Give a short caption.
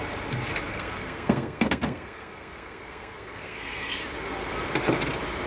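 Staple gun firing into a wooden sofa frame as fabric is fixed.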